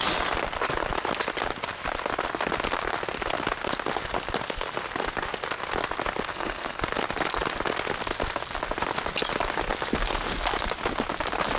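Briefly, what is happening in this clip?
Steady rain patter made of many fine drips.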